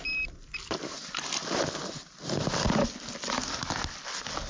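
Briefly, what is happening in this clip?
Digging by hand in loose soil and dry leaf litter: irregular crunching, scraping and crumbling of earth.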